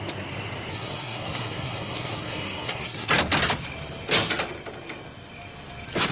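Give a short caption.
A car door being opened and shut as someone gets into a car.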